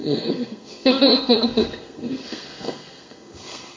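People laughing and chuckling in a small room, two spells of laughter in the first half that then trail off.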